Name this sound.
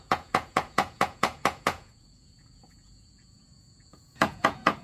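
hammer and chisel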